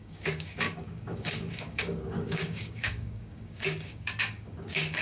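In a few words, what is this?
knife chopping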